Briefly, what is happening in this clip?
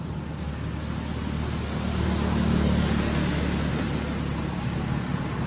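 A motor vehicle's engine running.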